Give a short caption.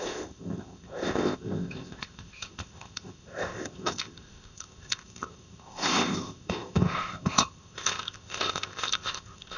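Close-miked eating sounds of a mouthful of instant noodles.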